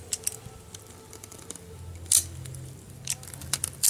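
Hand coax stripping tool cutting a coaxial cable's outer jacket: two sharp snips, one about two seconds in and one near the end, with small clicks from handling the tool between them.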